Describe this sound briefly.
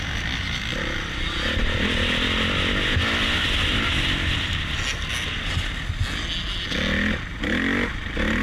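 Onboard sound of a Honda CRF450 motocross bike's single-cylinder four-stroke engine revving up and down under the rider's throttle, with a steady rush of wind noise and scattered knocks from the chassis over bumps.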